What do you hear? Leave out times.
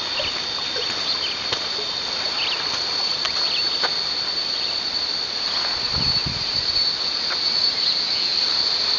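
Steady, high-pitched drone of insects, two close tones held without a break.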